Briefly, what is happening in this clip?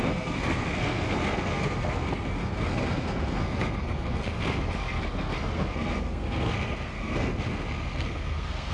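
Wind buffeting the microphone over a steady low rumble, as from a moving vehicle.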